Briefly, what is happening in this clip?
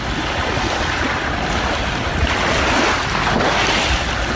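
Waves washing on a beach.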